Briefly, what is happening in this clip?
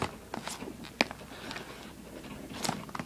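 Hard clear-plastic clamshell packaging crackling and clicking as it is gripped and pried at: an irregular string of sharp clicks.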